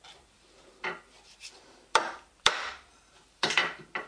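A handful of sharp metallic knocks and clicks from hands handling a protractor and a tilting angle plate while setting them to 9 degrees against the cylinder block. The sharpest knock comes a little past halfway.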